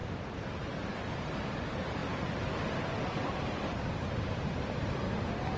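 Big ocean surf breaking: a steady, dense rush of wave noise that swells slightly about halfway through.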